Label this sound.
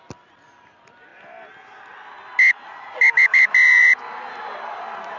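referee whistle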